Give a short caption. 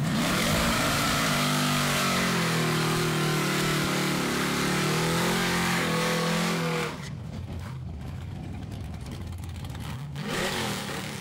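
Fox-body Ford Mustang convertible's engine idling, with a few revs.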